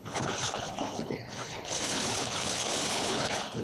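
Tissue paper and packaging rustling and crinkling as hands dig through an opened box, with a few light knocks; the rustling gets louder about two seconds in.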